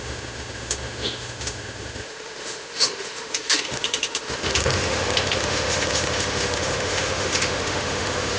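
Small screwdriver backing the screws out of the metal mounting bracket on a 2.5-inch Toshiba laptop hard drive: a few faint metallic clicks and ticks about two and a half and three and a half seconds in, over a low steady hum.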